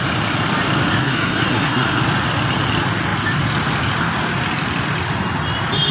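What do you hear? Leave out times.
Busy city road traffic: motorcycle and auto-rickshaw engines running and passing close by, a steady loud mix of engine and road noise.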